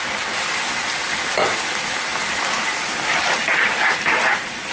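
Ground beef, tomato sauce and diced tomatoes sizzling in a skillet, with one sharp knock about one and a half seconds in. Near the end a spoon stirs and scrapes through the sauce in several short strokes.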